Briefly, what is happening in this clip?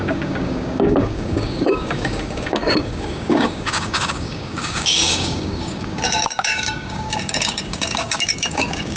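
Hatchet chopping and splitting firewood on a wooden stump, many quick knocks.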